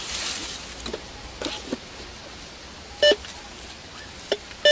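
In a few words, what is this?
metal detector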